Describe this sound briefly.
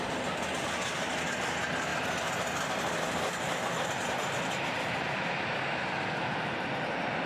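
Four turbofan engines of a Boeing 747-400 freighter at takeoff power as it climbs away after lift-off, a loud, steady rumble.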